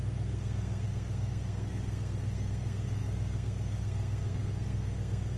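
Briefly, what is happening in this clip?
Chrysler V8 with a Carter Thermoquad four-barrel carburetor idling steadily while its idle mixture screws are turned back in from the maximum-vacuum point, leaning the mixture until the idle just begins to change.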